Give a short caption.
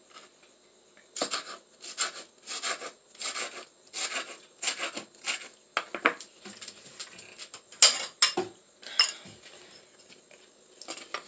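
Kitchen knife chopping tomatoes and green onions on a wooden cutting board: irregular sharp knocks of the blade on the board.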